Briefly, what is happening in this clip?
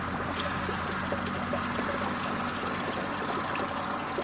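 Water running steadily from a metal spout into a stone fountain trough, a continuous splashing trickle.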